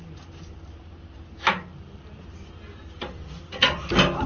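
Sharp knocks and clicks of frame moulding being set and clamped on a metal corner-pinning machine: a single knock, another, then a quick cluster near the end, over a steady low hum.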